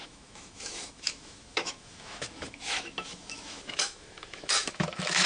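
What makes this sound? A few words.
drill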